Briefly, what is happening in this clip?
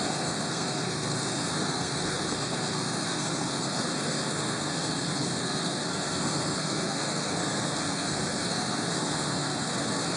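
Boeing B-17 Flying Fortress's Wright Cyclone radial engines running steadily at idle.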